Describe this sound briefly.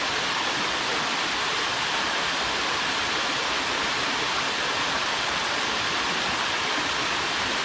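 Small waterfall and rocky forest stream, water falling and flowing in a steady, even rush of noise.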